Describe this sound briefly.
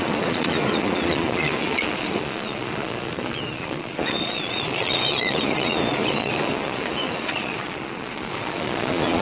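Wind on the microphone and lapping lake water, with a few sharp metal clinks from a hand winch and pulley being worked.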